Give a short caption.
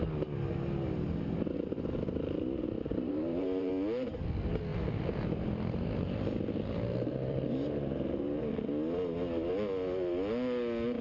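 Motocross bike's engine revving up and falling back again and again as the rider accelerates, shifts and brakes around a dirt track, heard from on the bike.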